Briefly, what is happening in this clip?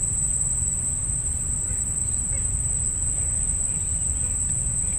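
A steady, high-pitched insect drone, unbroken throughout, with a few faint short chirps here and there.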